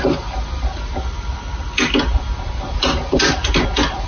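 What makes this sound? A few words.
clicks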